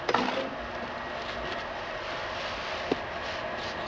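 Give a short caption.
A steady background hum, with a few short scrapes and taps of trowel and gloved hand working cement mortar onto the mesh-reinforced bin wall.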